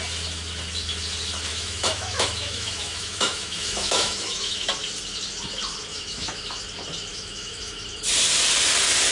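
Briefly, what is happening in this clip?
A metal spatula clinks and scrapes in a wok over a faint sizzle.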